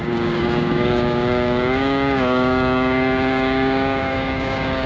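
Motorcycle engine running steadily under way. The revs climb about two seconds in, then hold at a higher pitch.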